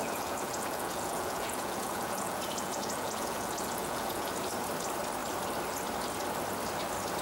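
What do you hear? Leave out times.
A steady rushing of running water, like a stream.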